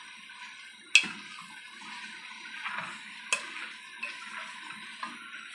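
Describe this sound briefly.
Wooden spatula stirring rice noodles in a stone-coated pot: soft scraping and a scatter of light clicks and knocks of wood on the pot, over a faint steady hiss.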